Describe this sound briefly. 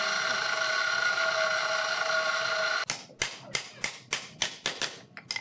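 Wooden block hammered against a hardwood table frame to drive tenons home into their mortises.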